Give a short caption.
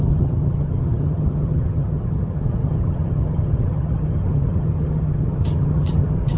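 Steady low rumble of a vehicle driving along a road, engine and tyre noise.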